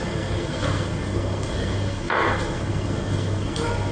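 A small glass medicine vial is handled and knocks once sharply against the tray about halfway through, with a fainter click near the end, over a low steady hum.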